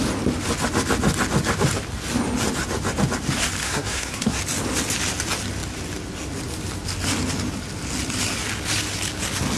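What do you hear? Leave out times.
Paper tissue rubbing a metal watch case to polish it with metal polishing compound.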